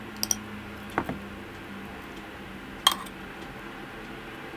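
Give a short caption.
Metal spoon clinking against a glass jar and bowl as salad is spooned in: about half a dozen sharp clinks.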